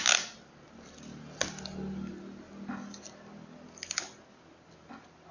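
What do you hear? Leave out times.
Handling of a tape-wrapped paper squishy and a roll of sticky tape.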